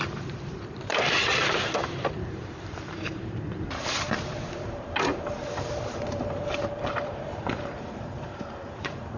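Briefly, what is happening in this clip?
Camping gear and dishes handled and set down on a wooden camp table.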